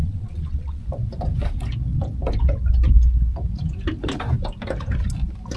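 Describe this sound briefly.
Small waves lapping against a boat's hull over a steady low rumble, with scattered light clicks and knocks of fishing tackle being handled.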